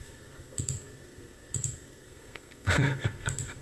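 A few faint, separate clicks from a computer mouse, then a short chuckle about three seconds in.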